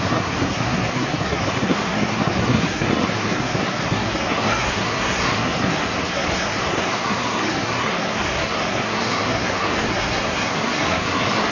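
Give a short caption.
Pacific Ocean surf breaking and washing around rocks and sea stacks in a rocky cove.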